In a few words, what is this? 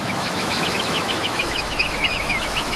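birds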